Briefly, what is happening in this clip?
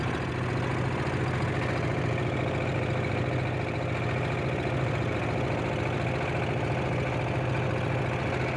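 Wooden river boat's engine running steadily under way, a loud, constant drone with a steady low hum.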